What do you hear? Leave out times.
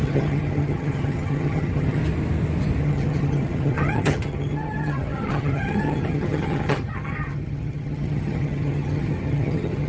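Awam Express passenger train running along the track, heard from on board.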